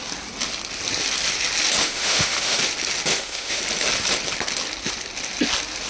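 Plastic garment packaging crinkling and cloth rustling as a folded suit is unwrapped and shaken out, with several sharp snaps.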